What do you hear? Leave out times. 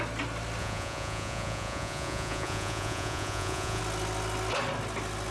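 Hitachi excavator's diesel engine running steadily, with scrapes and clanks at irregular intervals as the bucket digs soil and dumps it into a truck.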